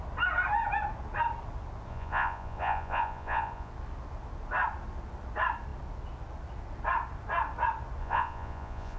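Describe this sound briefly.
Dog barking again and again.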